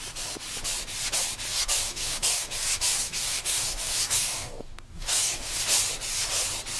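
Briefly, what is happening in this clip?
A fabric eraser rubbing chalk off a blackboard in quick back-and-forth strokes, played in reverse.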